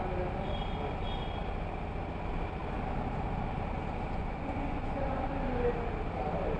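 An engine running steadily at idle, with a fast, even beat.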